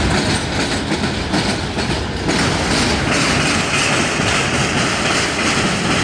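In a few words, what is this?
freight train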